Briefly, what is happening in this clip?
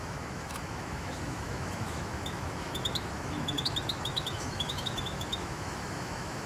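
Small birds chirping.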